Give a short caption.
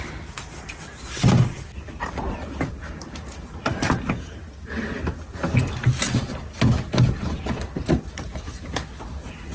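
Scattered thumps, taps and handling noises of bakers working round flatbread dough at a large clay tandoor.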